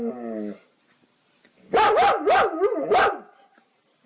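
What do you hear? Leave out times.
A dog barking in three bursts of several quick barks each, with short pauses between bursts. Some barks trail off in a falling whine.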